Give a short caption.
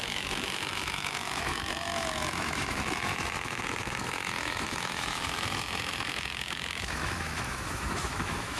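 Chopper motorcycles running at road speed: a steady engine rumble mixed with road and wind noise.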